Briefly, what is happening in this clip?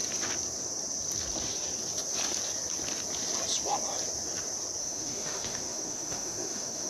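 A steady high insect chorus under footsteps crunching through leaf litter and brushing past ferns and undergrowth.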